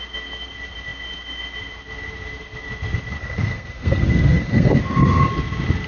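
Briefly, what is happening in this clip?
Freight train of trailers on flatcars rolling past upgrade.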